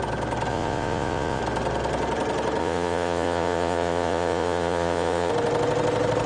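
Bernina sewing machine running steadily while stitching a seam through fabric: a motor whine that drifts slightly in pitch over the fast, even patter of the needle.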